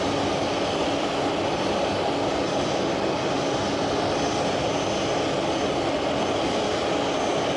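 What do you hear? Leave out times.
Boeing 737-800's CFM56-7B turbofan engines running at taxi power as the jet taxis in and turns.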